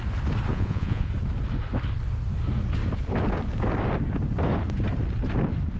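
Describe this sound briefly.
Wind buffeting a helmet-mounted GoPro's microphone at riding speed, with a mountain bike's tyres rolling over dry leaves and dirt and the bike rattling and knocking over bumps in the trail.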